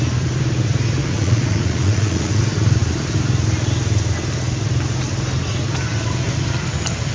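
A motor engine running steadily with a low hum.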